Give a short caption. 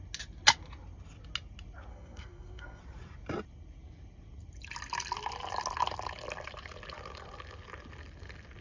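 Canned Asahi Red Eye beer poured into a glass.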